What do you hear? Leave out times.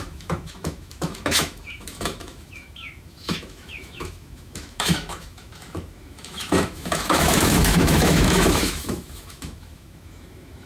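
Silver Wyandotte chicken moving about in a cardboard maze: scattered taps and scratches of its feet on the cardboard, with a few short, high calls.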